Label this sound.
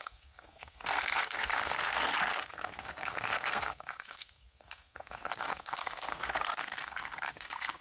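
plastic bag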